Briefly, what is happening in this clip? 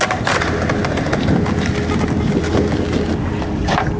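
Skateboard wheels rolling over the ground, a steady rumble broken by several sharp clacks of the board as it is popped and landed.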